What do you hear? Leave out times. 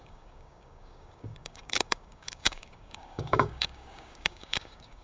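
Duct tape peeling off its roll and crackling as it is wound around clear vinyl tubing.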